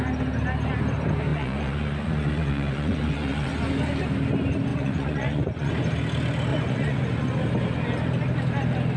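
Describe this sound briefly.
Steady road and engine noise of a moving vehicle heard from inside it, with a low engine hum.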